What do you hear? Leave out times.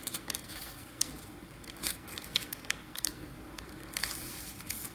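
Paper being folded and creased by hand: a continual run of soft crinkles and small crackles.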